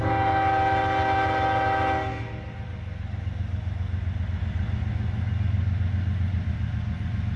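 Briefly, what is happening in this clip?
Norfolk Southern diesel freight locomotive approaching, its engine rumbling steadily and low.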